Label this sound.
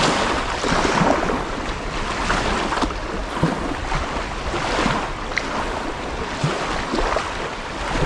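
waves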